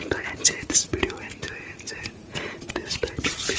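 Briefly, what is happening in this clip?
Fast, close-miked hand sounds.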